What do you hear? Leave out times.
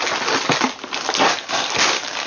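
Packaging being crumpled and rustled by hand: dense, irregular crinkling and crackling.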